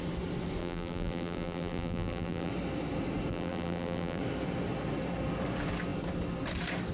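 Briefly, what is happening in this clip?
Steady low outdoor rumble with a faint hum.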